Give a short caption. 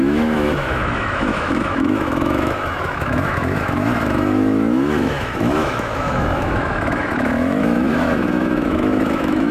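Enduro dirt bike engine revving up and down again and again as the rider works the throttle over a rocky climb, with the bike clattering and knocking over the rough ground.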